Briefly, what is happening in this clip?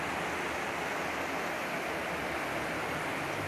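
Steady rushing of a swollen, flooding river's fast brown water, even and unbroken.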